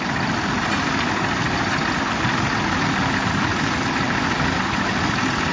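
Vintage Fordson Major tractor engine running steadily under load while pulling a mounted plough through the ground.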